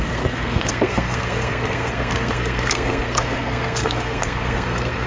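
Small plastic sauce packet of salted-shrimp sauce being squeezed out into a takeout box: faint squishes and small crackling clicks over a steady low hum.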